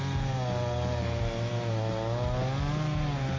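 Chainsaw running hard while cutting up fallen trees, its engine pitch dipping and recovering several times as it bites into the wood.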